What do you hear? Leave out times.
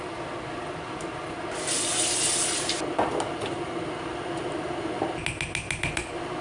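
Kitchen work: dishes and utensils clinking and knocking.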